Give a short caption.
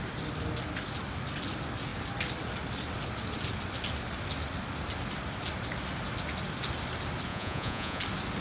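Steady rain falling: an even hiss with scattered louder drops ticking through it.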